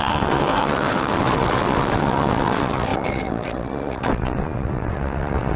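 Wind rushing and buffeting over the microphone of a paraglider in flight, with a brief thump about four seconds in. From about halfway through, faint short beeps of a variometer sound, signalling lift.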